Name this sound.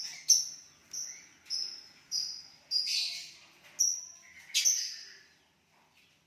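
lovebird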